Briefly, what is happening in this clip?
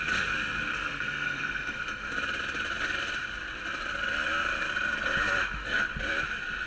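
Dirt bike engine running on a rough trail, its pitch rising and falling as the throttle opens and closes, with knocks and rattles from the bumpy ground.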